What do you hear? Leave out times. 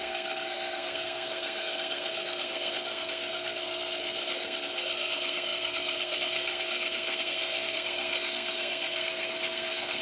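Bandsaw running and cutting a curve through a thick walnut glue-up: a steady motor hum under the hiss of the blade in the wood.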